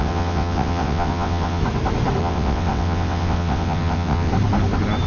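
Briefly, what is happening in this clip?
A Dobermann panting fast and evenly, heard close up from a camera harness on its back.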